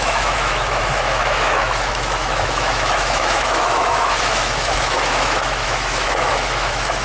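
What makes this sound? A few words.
water splash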